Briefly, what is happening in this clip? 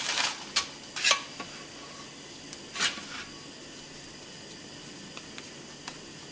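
Kitchen handling sounds.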